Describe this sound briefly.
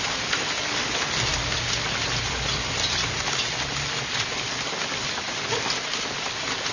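Small hailstones falling on a wet wooden deck: a steady hiss of many small ticking impacts.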